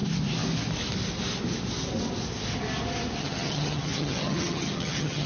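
Whiteboard duster rubbing across a whiteboard in quick, repeated back-and-forth strokes as marker writing is wiped off.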